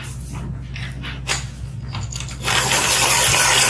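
A few faint rustles, then about two-thirds of the way in a loud, steady, dry scraping or rasping begins, like a hard edge worked against a rough surface.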